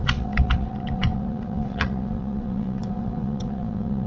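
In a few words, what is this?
computer keyboard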